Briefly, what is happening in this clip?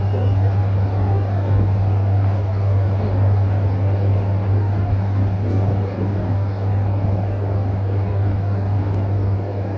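A railway locomotive running steadily nearby: a constant low hum over even mechanical noise that neither builds nor fades.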